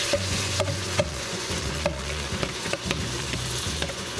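Softened chopped bell peppers, celery and onion sizzling as they are tipped into hot roux in an Instant Pot on its sauté setting, with scattered light clicks over the steady hiss.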